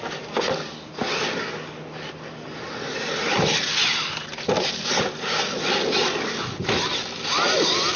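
A radio-controlled monster truck's motor whining up and down as it accelerates over loose dirt, its tyres spraying dirt, with several sharp thumps and clatters as it hits ramps and lands from jumps.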